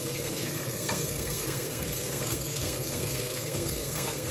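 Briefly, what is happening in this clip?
Raw white rice sizzling in hot oil in a pan as it is stirred with a wooden spoon, with a few faint scraping clicks. The rice is being fried before liquid goes in, the first step of Mexican red rice.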